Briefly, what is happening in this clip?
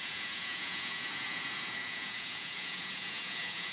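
Large vertical band saw ripping a log lengthwise: a steady high whine over the hiss of the blade cutting, holding the same pitch throughout.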